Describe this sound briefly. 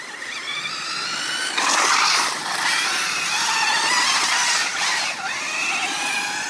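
Vaterra Glamis RC buggy's brushless electric motor whining, its pitch climbing and falling again and again as the car accelerates and slows.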